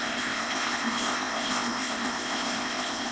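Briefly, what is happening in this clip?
Metal lathe running, its tool turning the hard outer skin off a thick steel bar.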